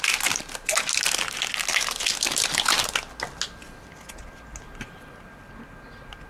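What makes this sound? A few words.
foil wrapper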